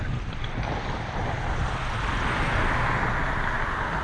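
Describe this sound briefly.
Wind noise on the microphone of a GoPro on a moving car, with the car's road and tyre noise underneath: a steady, heavy rumble that comes and goes in strength.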